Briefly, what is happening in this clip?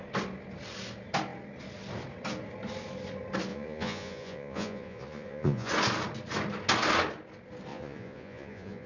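Steel drywall knife scraping joint compound across plasterboard joints in many short, sharp strokes.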